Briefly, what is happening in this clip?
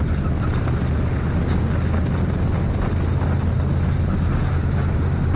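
A 1969 Chevrolet C60 dump truck driving on a gravel road, its fuel-injected 427 big-block Chevrolet V8 running steadily with a deep low drone, over scattered rattles and clicks from the truck.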